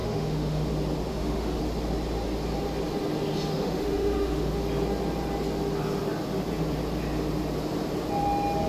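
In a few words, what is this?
subway train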